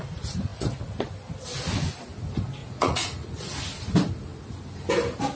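A run of sharp knocks and clatter, with two short hissing bursts, over a low steady rumble.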